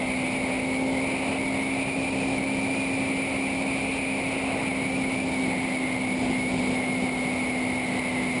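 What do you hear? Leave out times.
Motorcycle engine running at a steady cruising speed, its note holding almost constant, with wind rushing over the helmet- or bike-mounted camera's microphone.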